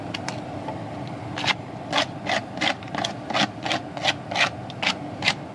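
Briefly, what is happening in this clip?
Foil tape being rubbed down onto a sheet-metal furnace plenum.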